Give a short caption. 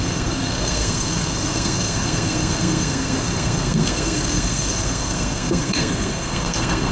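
Steady sizzling of bread slices and an egg-and-cabbage mixture frying in butter on a flat griddle, with a few sharp clicks of metal utensils.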